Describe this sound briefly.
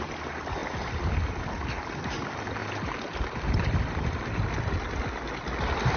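A dense crowd of koi thrashing at the pond surface as they feed, a continuous churning splash of water.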